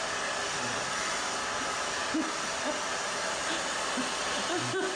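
BaByliss Nano Titanium hair dryer blowing steadily, a constant rush of air, with a few short vocal sounds over it, the loudest near the end.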